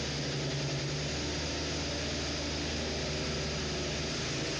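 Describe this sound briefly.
Ride-on power trowel's engine running steadily with its twin rotors working a concrete slab, its pitch shifting slightly now and then, with a steady high whine over the machine noise.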